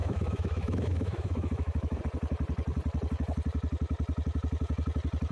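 Straight-piped exhaust of a 1996 Aprilia Pegaso 650's single-cylinder four-stroke engine, running loud. About a second in, it settles into a fast, even idle beat of separate exhaust pulses.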